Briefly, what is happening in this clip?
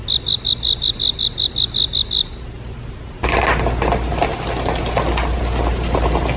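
A quick, even run of about a dozen short, high peeps at one pitch.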